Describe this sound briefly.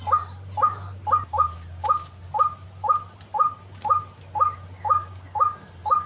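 White-breasted waterhen calls.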